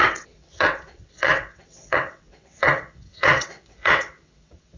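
Knife chopping peeled raw potato into cubes on a wooden cutting board: seven sharp, evenly spaced strikes of the blade through the potato onto the board, about one every two-thirds of a second, stopping just after four seconds in.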